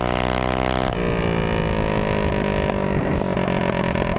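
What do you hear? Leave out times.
Honda GX160 single-cylinder engine on a minibike running hard at speed.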